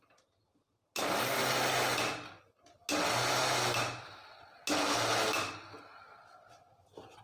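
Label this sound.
mixer grinder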